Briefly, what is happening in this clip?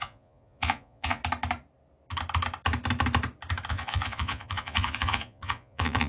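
Fast typing on a Ziyoulang K68 wireless mechanical keyboard with red switches: a pretty clicky clatter of keystrokes in bursts, broken by short pauses, with a last quick burst shortly before it stops.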